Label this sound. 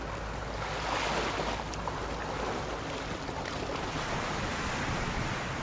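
ocean waves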